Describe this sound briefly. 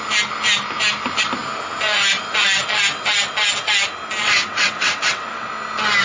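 Electric nail drill (e-file) running with a steady whine while its sanding band grinds gel polish off a fingernail in quick repeated passes, each pass a short rasping burst, with a few brief pauses.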